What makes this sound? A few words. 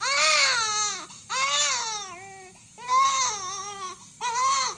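baby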